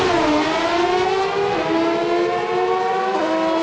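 Pro Stock drag motorcycle's naturally aspirated engine at full throttle, accelerating down the strip: the engine note climbs steadily and drops sharply at each upshift, about half a second, two seconds and three and a half seconds in.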